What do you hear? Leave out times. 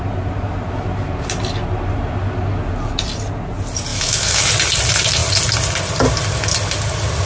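A few sharp knife clicks while king oyster mushrooms are sliced, over a low steady hum.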